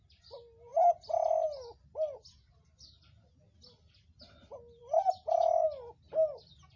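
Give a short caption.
Spotted dove cooing.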